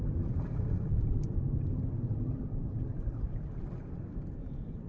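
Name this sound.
waves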